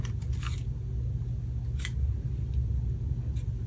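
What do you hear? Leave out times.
Paper pieces being handled and worked by hand: scattered light clicks and taps.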